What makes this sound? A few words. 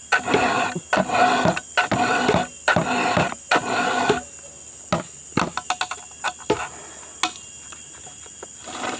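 chainsaw file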